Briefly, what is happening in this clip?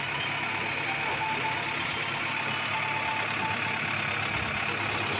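JCB 3DX backhoe loader's diesel engine running steadily while the backhoe arm and bucket work, with faint short high tones coming and going.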